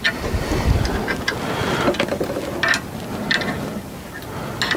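Scattered light clicks and taps of metal parts being handled on an aluminium-frame Prusa i3 3D-printer kit, a few sharp knocks spaced irregularly over low handling noise.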